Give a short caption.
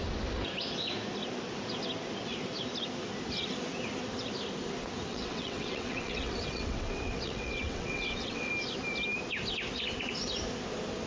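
Honeybees buzzing around a row of hives: a faint, steady hum. High chirps come and go over it.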